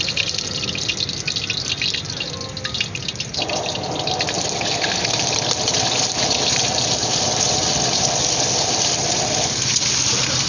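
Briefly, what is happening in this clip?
Steady hiss of oil heating in a carbon-steel wok over a high-flame gas burner.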